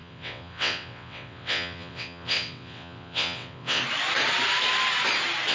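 Sharp hammer blows with a metallic ring, one about every second, on the steel ceiling framing. About four seconds in, a power tool starts and runs with a whine that rises and then holds, while the blows go on.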